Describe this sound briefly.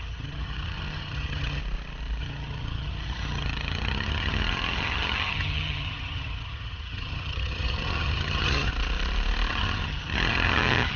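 A 450cc single-cylinder four-stroke enduro dirt bike heard close up from the rider's own bike, running along a rough trail with the throttle rising and falling. A heavy low rumble sits under the engine throughout.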